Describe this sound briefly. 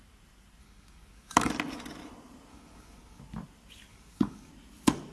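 Stainless steel ball valve parts knocking on a tabletop as they are handled and set down: five separate knocks.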